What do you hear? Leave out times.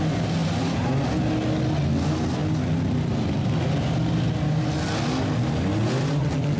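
Several demolition derby trucks, vans and SUVs revving their engines up and down as they manoeuvre and ram one another.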